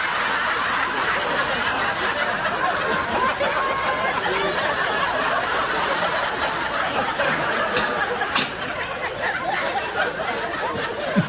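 Several people snickering and chuckling in a steady mass of laughter that eases off a little near the end.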